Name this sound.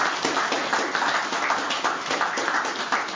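applause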